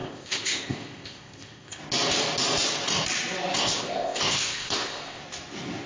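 Airsoft guns firing single shots in an irregular string of sharp cracks and smacks, with BBs striking the barricades; the shots are thickest and loudest from about one and a half to four and a half seconds in.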